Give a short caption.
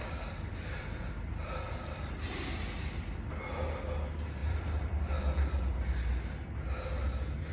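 A man breathing hard and fast, out of breath from a round of burpees.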